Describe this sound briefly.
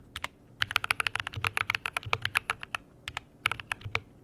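Continuous touch typing on a Drop CTRL mechanical keyboard fitted with Drop + Invyr Holy Panda tactile switches and DCX doubleshot ABS keycaps. Quick runs of keystrokes are broken by short pauses.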